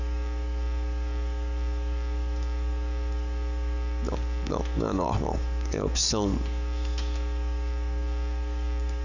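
Steady electrical mains hum with a buzz of many even overtones. About four seconds in, a few brief murmured syllables of a man's voice sound over it.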